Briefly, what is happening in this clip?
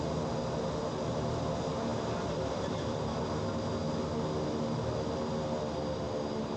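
Cessna Grand Caravan 208B's Pratt & Whitney PT6A turboprop and propeller heard from inside the cabin during the ground roll, a loud drone with a thin high turbine whine.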